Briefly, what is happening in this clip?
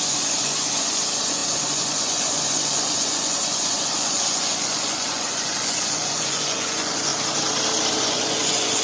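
Air-cooled two-cylinder Wisconsin gas engine running steadily, driving the blade of a homemade band saw sawmill.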